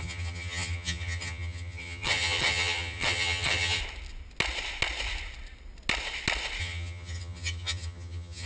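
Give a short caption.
A shot timer's start beep.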